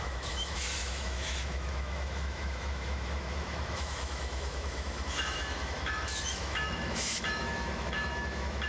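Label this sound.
diesel locomotive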